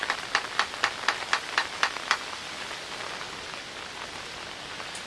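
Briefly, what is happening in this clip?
Steady rain falling, with a pair of Laysan albatrosses in courtship display.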